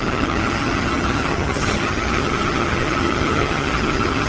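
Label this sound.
tractor engine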